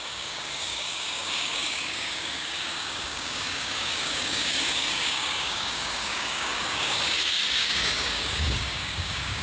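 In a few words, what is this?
rain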